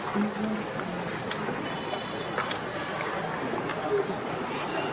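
Steady high-pitched insect chorus, a continuous shrill drone, with a few faint small ticks.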